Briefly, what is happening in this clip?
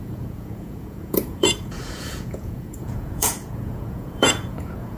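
Battery spot welder firing weld after weld as its pen electrodes join two layers of 0.15 mm nickel strip to 18650 lithium-ion cells, a short sharp crack with each pulse.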